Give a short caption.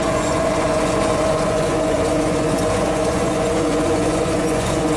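MTZ-50 tractor's four-cylinder diesel engine running steadily as the tractor drives along, heard from inside the cab.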